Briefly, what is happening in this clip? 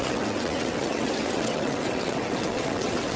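Heavy rain falling steadily on leaves and foliage, a dense even hiss.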